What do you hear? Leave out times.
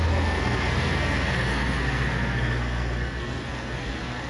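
KiHa 40/47 series diesel railcar pulling out.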